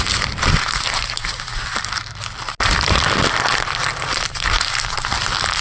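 Sheet of paper being crumpled up, a dense run of crackles and rustles with a brief break about halfway through.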